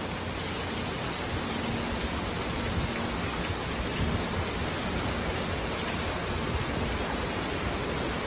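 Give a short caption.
Heavy rain pouring steadily onto a wet cobblestone street: a dense, even hiss.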